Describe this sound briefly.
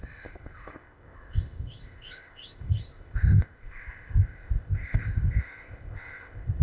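Crows cawing over and over, call after call, over a low, gusty rumble of wind on the microphone.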